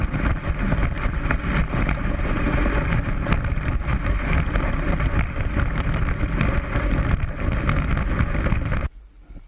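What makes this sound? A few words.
wind noise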